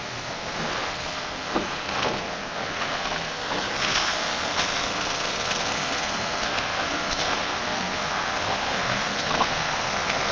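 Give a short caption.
Creek water rushing and splashing over rock ledges in shallow riffles and small spills, a steady loud rush.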